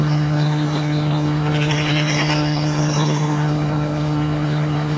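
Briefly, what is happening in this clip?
Small birds calling outdoors.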